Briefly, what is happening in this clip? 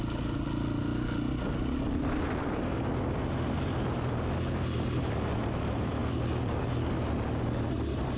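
Dirt bike engine running as it is ridden, its pitch rising and falling with the throttle in a few short revs.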